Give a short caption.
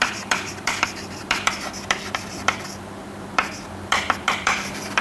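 Chalk writing on a chalkboard.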